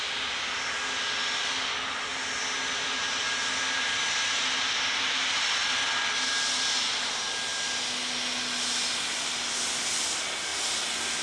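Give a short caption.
Boeing 737 MAX 8's CFM LEAP-1B turbofan engines running.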